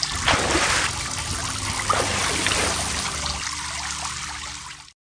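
Water trickling and splashing, with a low steady drone underneath, cutting off abruptly about five seconds in.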